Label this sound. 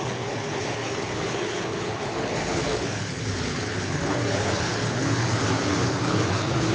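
race car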